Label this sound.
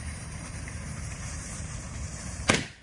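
firework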